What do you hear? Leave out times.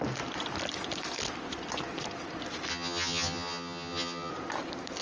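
Handling noise from a phone camera being carried and swung around: irregular clicks, knocks and rustling.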